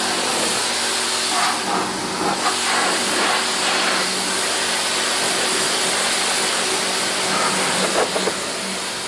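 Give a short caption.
Pressure washer running, a steady motor hum under the loud hiss of the water jet spraying onto a car's bumper and bodywork.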